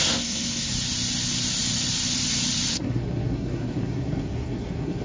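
Air hissing out through the valve of a large 315/80 truck tire as the removed tire is deflated. The hiss stops abruptly about three seconds in, leaving a quieter, steady background noise.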